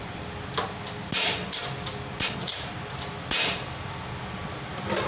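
Gas stove's piezo igniter snapping sharply as the knob is turned, three loud clicks about a second apart with a few fainter ones between, each followed by a brief hiss of gas as the burner is lit.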